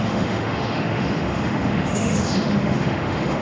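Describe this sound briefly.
Songbirds chirping and calling now and then over a steady outdoor background hiss.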